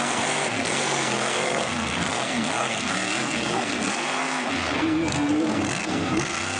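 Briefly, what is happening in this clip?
Mega truck engine revving hard on and off the throttle as it races over the dirt course.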